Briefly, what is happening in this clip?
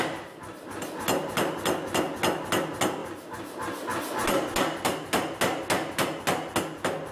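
Air power hammer forging hot steel in a tong-making jig die.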